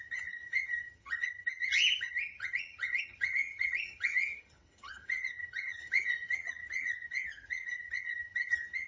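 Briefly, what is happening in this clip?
Cockatiel whistling.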